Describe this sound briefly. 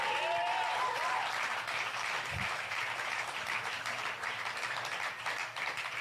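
Congregation applauding: a dense patter of many hands clapping.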